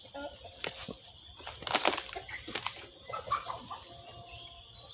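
A steady high-pitched insect chorus, with a cluster of rustling crunches about two seconds in from footsteps on dry bamboo leaf litter.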